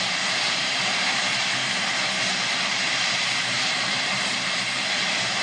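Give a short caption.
Boeing 737's CFM56 turbofan engines running at taxi power as the airliner rolls past: a steady jet whine over an even rush of engine noise.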